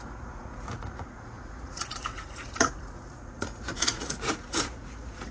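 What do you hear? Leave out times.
Water splashing and dripping in a plastic tub as a turkey baster is squeezed and drawn through duckweed-covered culture water, in scattered bursts over a low steady hum.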